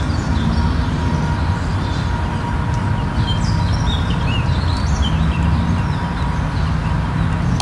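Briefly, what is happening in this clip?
Black woodpecker striking its bill into a tree trunk.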